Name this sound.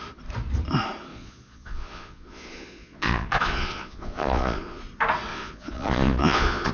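handling noise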